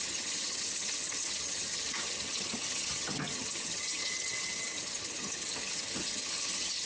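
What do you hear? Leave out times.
Tempura frying in a small pan of hot oil, a steady sizzle and bubbling.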